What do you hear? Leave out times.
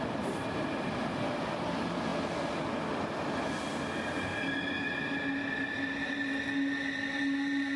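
Electric locomotive and double-deck passenger coaches running into a station platform close by, a loud rushing of wheels on rail.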